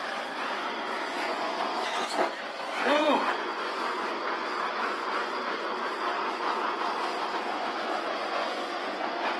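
Handheld torch flame hissing steadily as it is played over wet epoxy resin to heat the surface.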